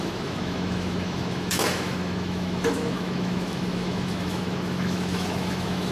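Steady background hum with a constant low tone under an even hiss, broken by one sharp click a little under two seconds in and a softer click about a second later.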